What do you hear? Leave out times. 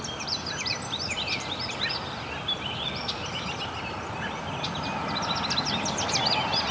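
Songbirds chirping and trilling in a dense background chorus, with a few held whistled notes.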